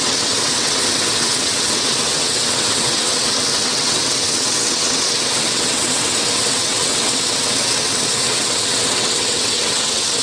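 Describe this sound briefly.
Garrett TPE331-6 turboprop engine starting on battery power.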